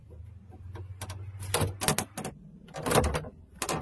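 Sharp wooden taps and clicks in a quick, irregular series, loudest around two and three seconds in: carpentry work, wood being struck or knocked together. A faint low hum sits under the first three seconds.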